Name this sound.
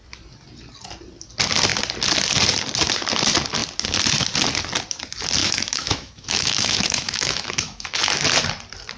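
chewing chips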